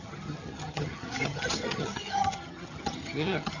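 A basketball bouncing on an outdoor hard court, a few separate sharp bounces, amid children's and spectators' shouts.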